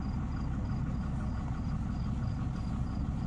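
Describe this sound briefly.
Truck-mounted borewell drilling rig running steadily with a low, even engine drone.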